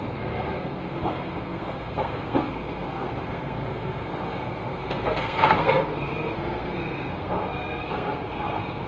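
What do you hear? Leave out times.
Forklift running.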